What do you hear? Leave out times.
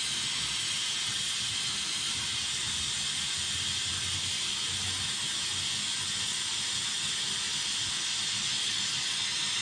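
Gas brazing torch flame hissing steadily while brazing the copper suction and discharge lines onto a replacement refrigerator compressor.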